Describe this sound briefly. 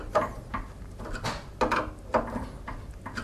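Screwdriver tightening the screws that hold a graphics card's bracket to a PC case: a few quiet, scattered clicks and scrapes.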